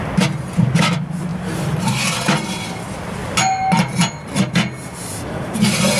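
Thin steel stovepipe sections clanking and knocking as they are slotted together and fitted onto a small steel tent wood stove, a few knocks ringing briefly, with rustling in between.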